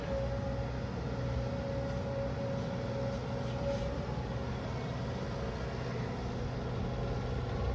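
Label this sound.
excavator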